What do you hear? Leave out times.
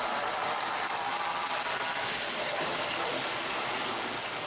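Graham Farish N gauge model of a Stanier 8F steam locomotive running along the layout track with its coaches.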